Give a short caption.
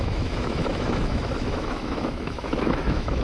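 Mountain bike ride heard from the rider's camera: wind rushing over the microphone, with the tyres rolling over a leaf-covered dirt trail and the bike rattling over bumps.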